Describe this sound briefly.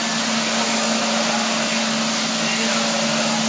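Nilfisk BA531D walk-behind scrubber dryer running, with a steady hum and hiss from its motors.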